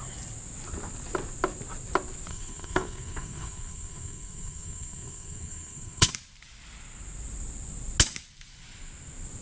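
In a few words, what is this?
air rifle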